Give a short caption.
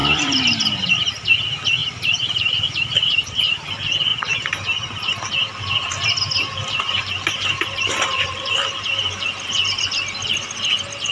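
Steady, pulsing shrill drone of insects.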